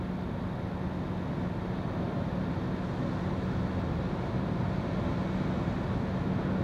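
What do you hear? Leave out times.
Diesel engine of a Liebherr LTM 1800 mobile crane running under load while it hoists a large steel column, gradually growing louder.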